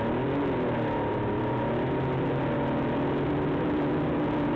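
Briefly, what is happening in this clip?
Snowmobile engine idling.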